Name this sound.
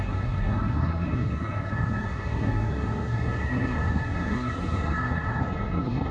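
ambulance siren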